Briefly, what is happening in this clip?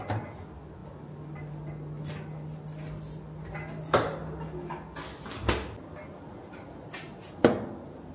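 Eggs sizzling in a pan on an induction hob.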